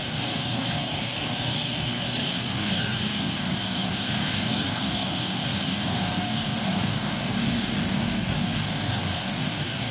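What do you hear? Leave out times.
Fire department ladder truck's diesel engine running as the truck drives off, a steady low rumble with hiss and faint wavering whine.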